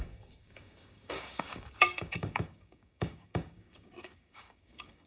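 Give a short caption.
Knife blade scraping and prying a sticker label off a glass drawer-insert panel, in irregular short scratchy strokes, with light knocks and clicks as the glass and tool shift on the board beneath.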